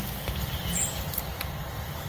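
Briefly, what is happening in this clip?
Outdoor background noise: a steady low rumble.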